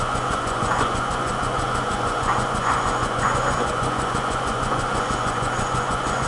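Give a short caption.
Steady low hiss and hum of room tone, with faint soft clicks now and then from puffing on a briar tobacco pipe.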